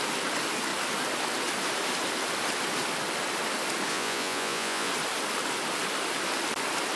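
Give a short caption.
Shallow river water flowing over a pebble bed, a steady, even rush of running water.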